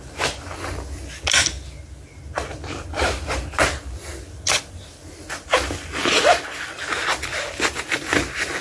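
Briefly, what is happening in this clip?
Handling noises.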